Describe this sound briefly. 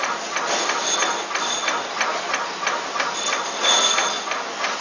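PSL2080 ultrasonic label cutting machine running.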